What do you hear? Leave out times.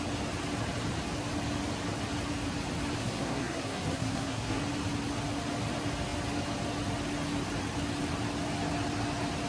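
Potato harvester running while lifting potatoes: its conveyor chains and drive make a steady mechanical clatter, along with the pulling tractor's engine.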